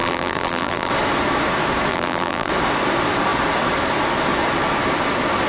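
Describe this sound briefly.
Steady, even rushing noise of cleanroom air handling around a photoresist coater track, unchanging throughout.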